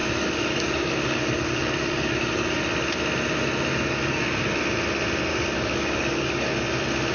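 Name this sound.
engine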